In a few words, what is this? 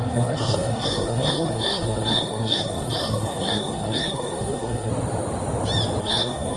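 bird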